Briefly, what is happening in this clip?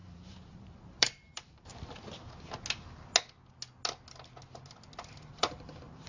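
Irregular sharp metallic clicks and clinks of a hand tool and bolts on the steel top plate of a lithium-ion battery module stack.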